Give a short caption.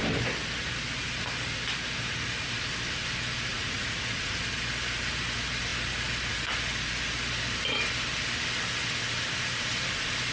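Mushrooms sizzling as they sauté in oil in a pan: a steady hiss. About eight sharp clinks of a utensil against the pan are scattered through it.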